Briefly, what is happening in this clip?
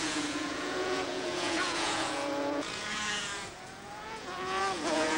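Racing motorcycles going by at speed, several engines at once, their pitch rising and falling as they pass.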